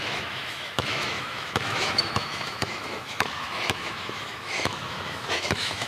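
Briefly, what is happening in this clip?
Basketball dribbled and bouncing on a hardwood gym floor.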